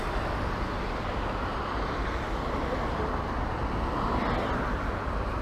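Steady road traffic noise with a deep low rumble throughout, swelling slightly about three and a half to four and a half seconds in.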